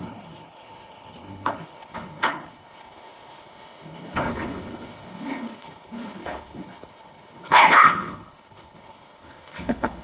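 Lhasa Apso dogs barking in short, separate barks while playing. There are a few small barks early, then two loud barks in quick succession about eight seconds in, and a quick flurry of yaps near the end.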